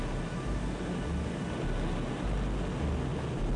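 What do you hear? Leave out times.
Airflow rushing past a glider's cockpit in flight: a steady, loud hiss with uneven low buffeting.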